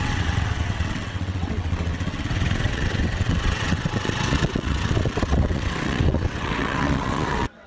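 Wind buffeting a phone's microphone over a motorbike's running engine, recorded from the back seat of the moving bike. The noise cuts off suddenly near the end.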